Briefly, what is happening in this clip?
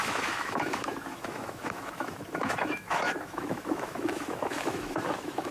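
Footsteps crunching in snow with irregular knocks and clatters of wooden tubs and tools being handled around a steaming cauldron during outdoor work.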